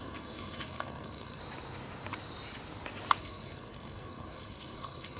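Insects singing outdoors as one steady, high, continuous drone. A single short click sounds about three seconds in.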